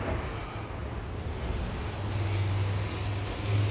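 Steady background noise: a rushing hiss with a low hum underneath that grows a little more prominent about halfway through.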